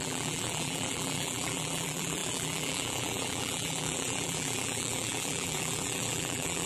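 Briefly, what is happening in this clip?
Engine of a homemade jet ski running steadily at speed: an even, continuous buzz that does not rise or fall.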